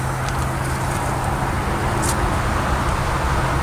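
Steady low background hum with a faint, brief tick a little over two seconds in.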